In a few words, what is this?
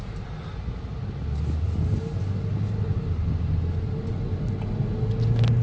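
car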